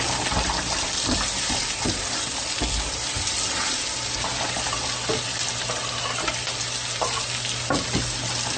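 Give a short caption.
Sliced onions and garlic frying in oil in a non-stick frying pan, a steady sizzle, with frequent clicks and knocks of a spoon stirring against the pan.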